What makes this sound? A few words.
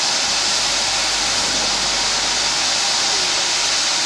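steam locomotive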